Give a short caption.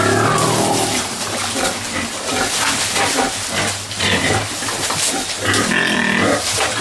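Pigs eating fresh grass and leafy greens: continual crunching, chewing and rustling of foliage.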